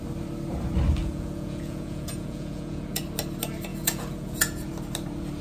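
Scraper working a printed plastic part loose from the glass build plate of a Dremel 3D45 3D printer: scattered sharp clicks and scrapes from about two seconds in, after a single low thump about a second in, over a steady hum.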